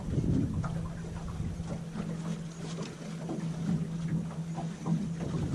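A boat motor hums steadily at a low pitch while water slaps irregularly against the aluminium boat's hull.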